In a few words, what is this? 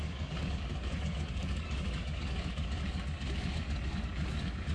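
engine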